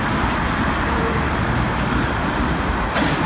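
R160 subway train rolling slowly over track switches on an elevated line, a steady low rumble of wheels on rail. Sharper wheel clicks and clatter come in about two and a half seconds in.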